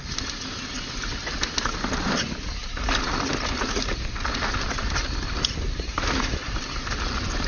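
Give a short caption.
Mountain bike ridden down a rough dirt and rock trail, heard from a rider-mounted camera: steady wind rushing over the microphone and tyres rolling, with frequent clicks, rattles and clunks from the bike over the rough ground.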